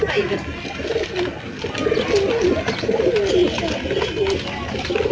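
Domestic pigeons cooing, a continuous run of low, rolling coos rising and falling in pitch.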